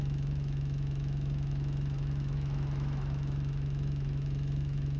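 Alexander Dennis Enviro200 Dart single-decker bus's diesel engine running with a steady low hum, heard from inside the passenger saloon.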